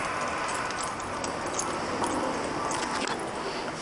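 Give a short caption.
Small metal keys hanging at the waist jingling and clicking with each step on stone stairs, over a steady hiss.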